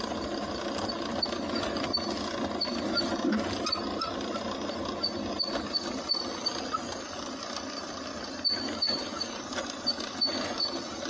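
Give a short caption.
Drain snake machine running, its cable turning inside a clogged kitchen sink drain line: a steady mechanical run with irregular sharp clicks and squeaks from the cable in the pipe.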